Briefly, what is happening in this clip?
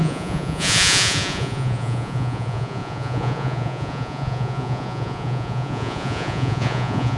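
Garbage truck's diesel engine running.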